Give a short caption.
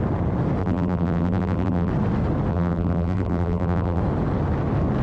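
Motorcycle riding at a steady pace: the engine runs continuously under a constant rush of wind on the microphone.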